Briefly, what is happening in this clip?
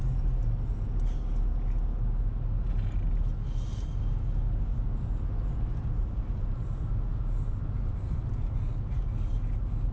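Steady low engine drone and road noise inside a moving Ford Super Duty pickup's cab.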